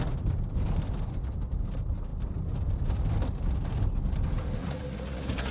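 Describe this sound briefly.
Mercedes estate car driving over a rough dirt and gravel track.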